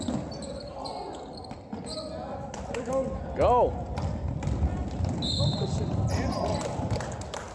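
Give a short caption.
Basketball bouncing on a hardwood gym floor during play, with short impacts scattered throughout and voices of players and spectators echoing in the hall.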